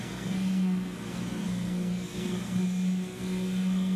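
Steady low hum of a running machine, with a fainter higher tone above it and slight wavers in level.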